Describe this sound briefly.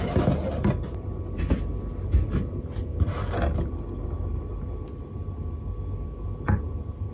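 Tableware being handled and set down on a wooden tray: ceramic plates, a pot and a glass dish knocking and clinking.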